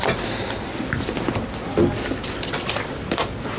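Trading cards in clear plastic holders being handled: four sharp clicks about a second apart, with faint rustling between them.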